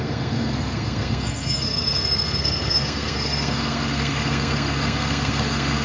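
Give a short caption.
Double-decker bus engines running in passing street traffic.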